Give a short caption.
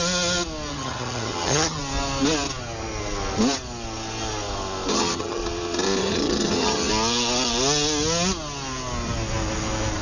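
2003 Yamaha YZ125 single-cylinder two-stroke engine revving hard as the bike is ridden around a dirt track. The pitch climbs steeply over and over, breaking off at each shift or throttle-off and falling away before climbing again. The rider suspects the engine is bogging.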